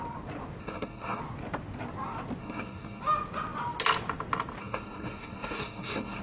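Hard-plastic clicks and knocks from a car's engine air box and a screwdriver as the box is pried and worked loose, with a few short squeaky tones. A sharp click about four seconds in is the loudest sound.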